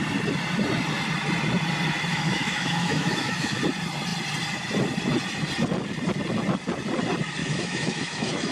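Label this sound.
steam locomotive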